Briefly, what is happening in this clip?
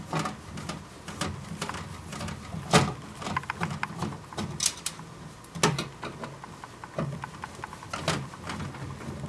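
Irregular clicks, taps and scrapes of a screwdriver working the back-panel screws of a CD player, mixed with rustling and rubbing handling noise as a sleeve brushes over the camera and its microphone.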